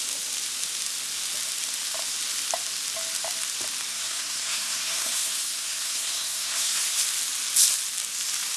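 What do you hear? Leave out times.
Cauliflower and aubergine cubes sizzling in oil in a frying pan, stirred with a silicone spatula.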